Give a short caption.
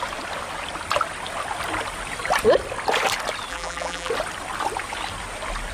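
Giant otters swimming and splashing.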